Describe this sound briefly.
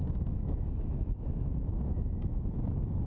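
Steady rush of airflow over the microphone of a camera mounted on a hang glider in flight, a deep, even rumble. A faint, broken high tone comes and goes.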